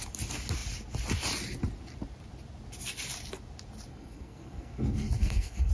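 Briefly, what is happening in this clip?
Knitting needles clicking lightly and yarn rubbing as a run of purl stitches is worked, faint.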